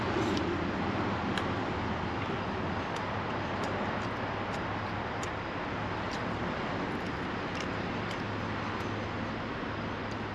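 A steady low mechanical hum under an even rushing noise, with a few faint small clicks scattered through.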